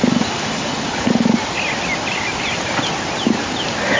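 A hungry stomach growling in several short, low rumbles, with faint bird chirps in between.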